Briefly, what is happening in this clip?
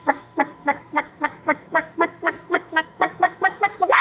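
A person imitating a chicken by voice.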